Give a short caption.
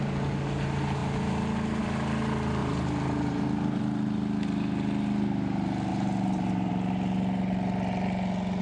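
1972 Sidewinder 18SS jet boat's 455 Oldsmobile V8, with its Berkeley jet drive, running steadily under way.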